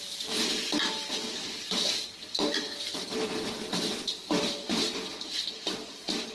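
Metal spatula clanking and scraping against a wok while stir-frying tofu, with irregular strikes that ring briefly over a light sizzle of frying.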